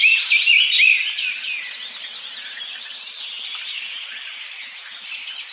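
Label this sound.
songbird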